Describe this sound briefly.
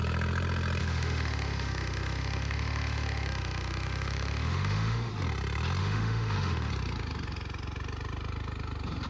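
New Holland 3630 tractor's three-cylinder diesel engine running hard while pulling a heavily loaded sugarcane trailer through deep mud. The engine's pitch drops and comes back up several times under the load.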